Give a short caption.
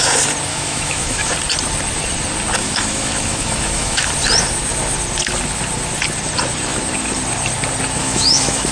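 A person eating noodle soup: small chewing and slurping mouth sounds with scattered clicks of chopsticks and spoon. Behind it a steady high-pitched insect hum and a few short rising chirps.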